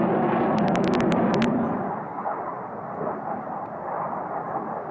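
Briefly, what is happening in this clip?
Panavia Tornado IDS jet flying past, its twin RB199 afterburning turbofans loud, the noise sweeping in pitch as it passes.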